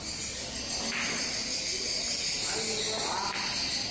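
Carom billiard balls clicking on a shot: one sharp click about a second in and another about three and a half seconds in. A steady high chirring runs underneath.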